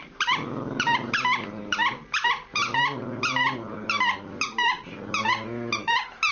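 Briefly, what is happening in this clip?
A Prague ratter growling as it chews a squeaky plush toy, the toy squeaking rapidly over and over.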